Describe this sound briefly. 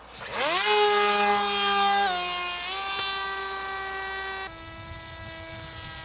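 Electric motor and propeller of a Reptile S800 RC plane whining.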